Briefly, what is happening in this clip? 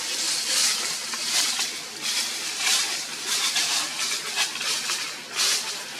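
Irregular rustling of leaves and thin twigs as a baby macaque grabs and tugs at them on a tree branch, in short hissy bursts.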